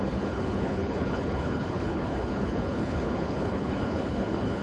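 Steady running noise of a W7-series Shinkansen trainset standing at the platform with its doors open, its onboard equipment running, with a faint steady high whine over it.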